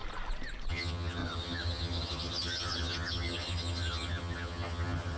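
Several small birds chirping and calling over and over, quick rising and falling notes and high trills overlapping, over a steady low rumble.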